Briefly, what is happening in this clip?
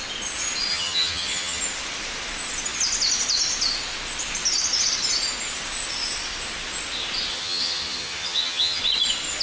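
Several small birds chirping and trilling over one another, some calls in quick rapid-fire trills, above a faint steady hiss of open-air background noise.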